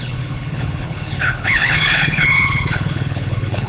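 A rooster crowing once, a call of about a second and a half, over a steady low hum.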